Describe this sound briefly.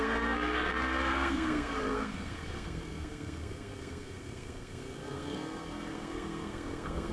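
Kawasaki Z250's parallel-twin engine under way, heard from the rider's seat, revving up through the gears several times.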